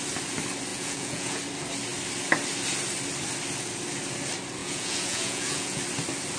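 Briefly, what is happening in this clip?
Diced onion and garlic sizzling in oil in a frying pan, stirred with a spatula, with a steady frying hiss.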